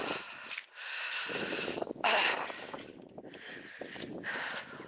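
A woman's heavy, laboured breathing while walking, several breaths about a second long each with short pauses between. Her breathing is strained after a bout of chest trouble she likened to an asthma attack.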